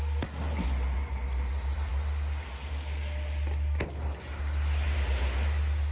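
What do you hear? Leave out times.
Aerial fireworks display.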